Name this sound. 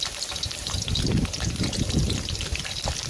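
frying food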